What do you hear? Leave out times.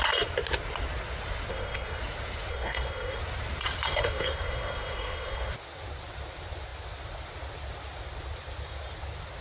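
A run of sharp clinks and knocks of small hard objects striking each other.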